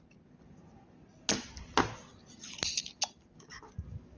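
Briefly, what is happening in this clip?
Spring-loaded desoldering pump (solder sucker) being cocked and fired to pull molten solder from a capacitor's leads on a circuit board.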